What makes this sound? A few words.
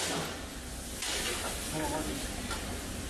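hiss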